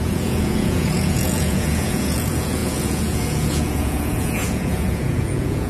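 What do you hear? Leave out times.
Road traffic passing close by.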